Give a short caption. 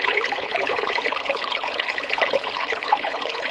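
Small rocky stream trickling and splashing over low cascades between boulders, a steady even flow.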